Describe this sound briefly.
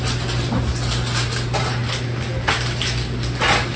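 Room tone inside a small shop: a steady low hum with scattered faint clicks and clinks.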